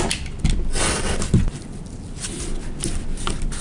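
Light taps and rustling of thin cardboard strips being handled and pressed down side by side onto glued cardboard, with a few small clicks.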